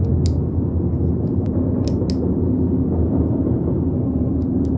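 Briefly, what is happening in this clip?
Light clicks and taps of fingers handling a metal lightsaber hilt.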